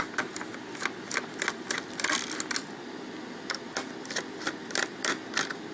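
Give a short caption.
Scattered light clicks and taps of a screwdriver and fingers on the plastic bottom case of an HP Pavilion dv6 laptop as screws are worked out.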